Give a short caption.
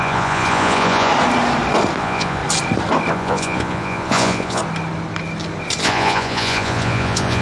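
Film soundtrack.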